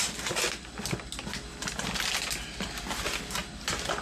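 Irregular light clicks and taps with some rustling, from chainsaw kit parts and their packaging being handled.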